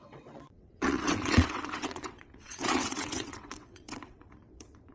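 Dry dog kibble rattling and clattering in a metal scoop over a plastic bin of food, in two bursts about two seconds apart, then a few scattered ticks.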